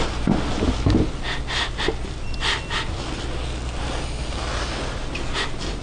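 Hands handling the bottom end of a Honda B18 engine block: a sharp knock right at the start, then scattered light clicks and rubs of fingers and skin on the rod caps and metal, in a small room.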